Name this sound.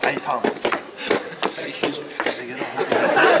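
chess pieces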